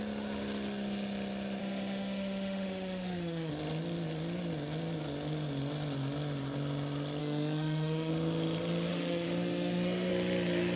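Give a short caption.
Dodge Ram pickup's Cummins inline-six diesel running at high revs under full load, pulling a weight-transfer sled.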